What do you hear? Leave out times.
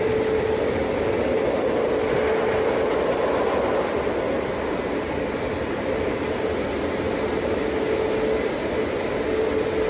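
Turbo Dry blowers of a Christ Vitesse car wash running at the drying stage: a steady, loud rush of air with a humming fan tone.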